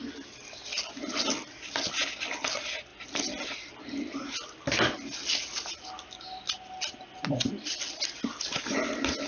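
Trading cards being handled by gloved hands: a run of light rustles, slides and ticks as cards are flipped and separated from a stack, with one sharp snap about four and a half seconds in, the loudest sound.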